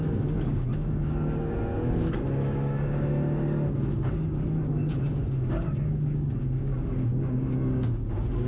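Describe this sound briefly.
Renault Clio Rally5's 1.3-litre turbocharged four-cylinder engine, heard from inside the cabin at stage pace: the revs climb in repeated pulls and fall back at gearchanges and corner entries. Occasional sharp clicks and knocks from the car cut through.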